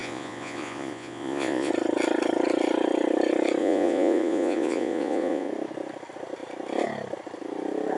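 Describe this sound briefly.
Motorcycle engine running steadily while riding, heard from on the bike with road and wind noise.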